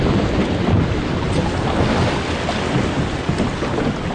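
Choppy sea slapping and lapping against a small boat's hull, with wind rumbling on the microphone, and a thump about a second in.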